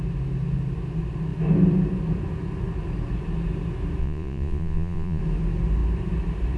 Kelmė, Lithuania, rain pipe
contact microphones on rain pipe of evangelic church
12 June 2019